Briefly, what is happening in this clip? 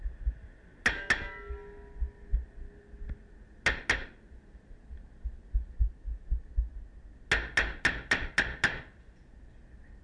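9mm Beretta CX4 Storm pistol-calibre carbine firing rapid strings of shots, about four to six shots a string in quick succession, with short pauses between strings.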